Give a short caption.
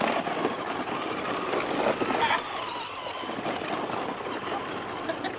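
Radio-controlled truck spinning donuts on loose gravel: the tyres spray and crunch the stones while its motor whines up and down.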